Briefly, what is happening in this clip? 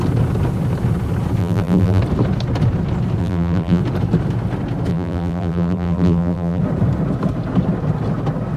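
Automatic car wash heard from inside the car's cabin: water and foam spraying against the windshield and body over a steady low hum.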